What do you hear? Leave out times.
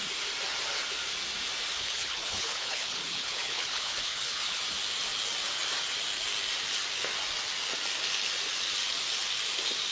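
Toy electric train running round its track: a steady, even hiss-like rattle.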